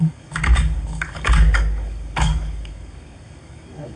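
A handful of separate computer keyboard keystrokes, faint, spread over the first two and a half seconds, as a command is pasted and run in a terminal.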